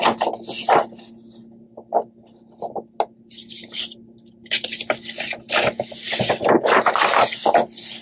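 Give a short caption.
Sheets of paper rustling and sliding against each other as they are picked up, held and shuffled through by hand, in scattered bursts with quiet gaps between.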